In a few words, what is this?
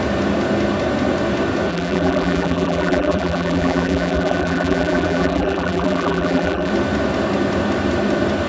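diesel heater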